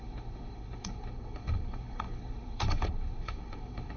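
A few scattered computer keyboard and mouse clicks, with a louder pair of clicks about three seconds in.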